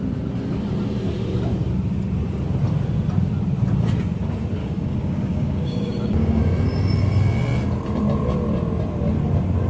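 Steady low mechanical rumble, with a sharp click about four seconds in.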